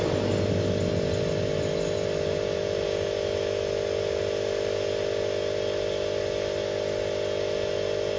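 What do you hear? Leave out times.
A motor from spray-painting equipment hums and whines steadily at one unchanging pitch.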